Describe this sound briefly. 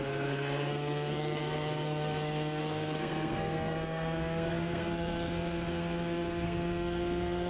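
Racing kart engine heard from on board, running at high revs under full throttle.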